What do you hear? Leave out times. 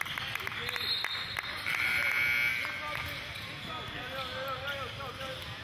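A basketball being dribbled and sneakers squeaking on a hardwood court during a game in a large gym, over the voices of players and spectators. Short high squeaks come now and then.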